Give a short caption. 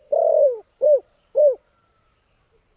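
Spotted dove (tekukur) cooing.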